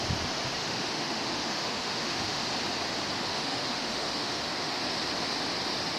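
Steady rushing of a river in winter flow past ice floes: an even hiss with no distinct events.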